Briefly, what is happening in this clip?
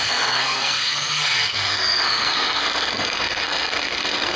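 Angle grinder cutting through rusted sheet-steel van body at a floor seam, with a dense grinding hiss throughout.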